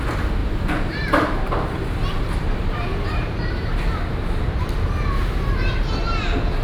in the park, Dog sound, Childrens play area, traffic sound, Construction sound, Binaural recordings, Sony PCM D100+ Soundman OKM II
27 September 2017, 17:18